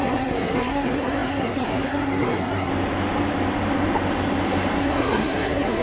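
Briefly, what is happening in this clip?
Diesel engine of a Hitachi Zaxis 470 LCH excavator running steadily under load, a continuous deep drone.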